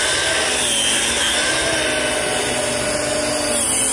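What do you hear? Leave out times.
EGO PH1400 cordless multi-head tool driving its BBA2100 rotating bristle brush through fluffy snow.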